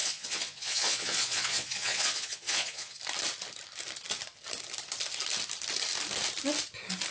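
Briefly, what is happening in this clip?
Small plastic bags of diamond painting drills crinkling and rustling as they are handled and sorted, with irregular crackles and small clicks.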